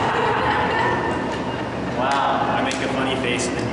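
Indistinct chatter of several people talking in a large hall. A short, high voice rises and falls a little over two seconds in.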